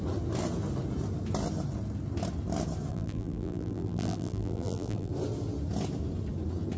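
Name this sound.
motorcycle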